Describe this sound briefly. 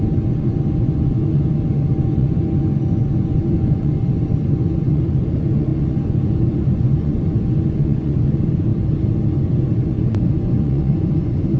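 Steady deep roar of a Boeing 777-300ER's GE90-115B engines and airflow, heard inside the cabin at a window beside the engine while the airliner climbs.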